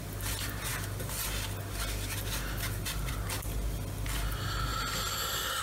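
Hands pressing and rubbing scored kasna fish into a dry coating of cornmeal, salt and chili flakes on a plastic board: soft scraping and patting, with a longer rustling scrape about four seconds in, over a steady low hum.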